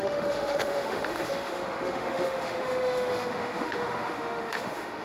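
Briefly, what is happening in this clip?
Inside a moving Nagoya city bus.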